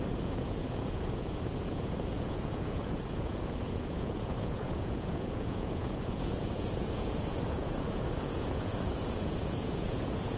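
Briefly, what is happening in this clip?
Steady, loud rushing of wind over an airborne action camera's microphone, unbroken throughout.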